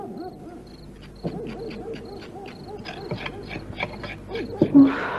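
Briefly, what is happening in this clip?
Night-time country ambience: crickets chirping in a steady pulse.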